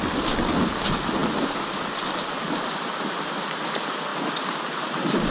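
Steady rain on the forest foliage, a hiss with many small drop ticks, and a couple of low thumps on the microphone near the end.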